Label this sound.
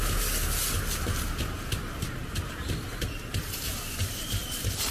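plastic bag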